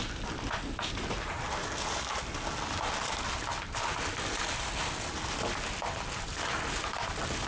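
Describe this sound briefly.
Parcel packaging being handled: irregular rustling and crinkling with light clicks and knocks scattered throughout.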